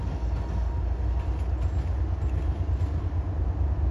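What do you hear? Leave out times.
CSX freight train led by a GE Evolution-series diesel locomotive approaching.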